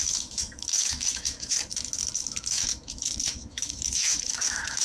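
Foil wrapper of a 2013 Topps Archives baseball card pack crinkling and tearing in irregular crackles as it is handled and opened.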